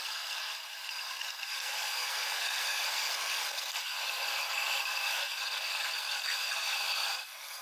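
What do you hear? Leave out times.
Metal lathe turning the steel shank of a pipe wrench's movable jaw, the cutting tool shaving the bar with a steady high hiss and whine.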